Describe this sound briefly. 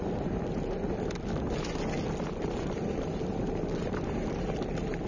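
Mountain bike descending a dirt trail, heard from a helmet- or bar-mounted camera.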